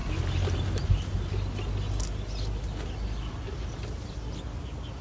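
Electric ATV driving away through tall grass: a low rumble that slowly fades, with a single knock about a second in. Birds chirp faintly above it.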